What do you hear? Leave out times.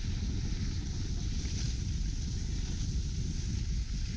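Wind buffeting a moving camera's microphone during a fast ski descent, a steady rumble over the hiss and scrape of skis on packed snow.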